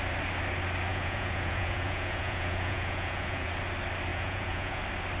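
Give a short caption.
Loram rail grinder grinding the rails under power: a steady, dense grinding noise over a low engine hum, slowly getting quieter as the train moves away.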